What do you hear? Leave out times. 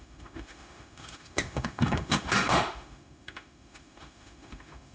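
Small clicks and rattles of hand tools and wiring being handled at a sheet-metal electrical box.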